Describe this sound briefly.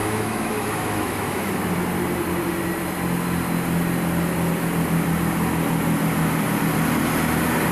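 Class 166 diesel multiple unit pulling away.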